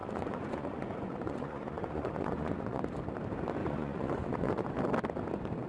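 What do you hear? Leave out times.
Strong wind buffeting the microphone: a steady, gusting rush with a few sharp pops scattered through it.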